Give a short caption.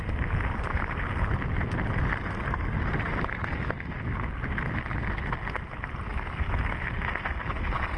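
Mountain bike rolling fast downhill over a loose gravel road: steady wind buffeting the microphone, with the tyres crunching on the gravel and the bike rattling in a constant stream of small clicks.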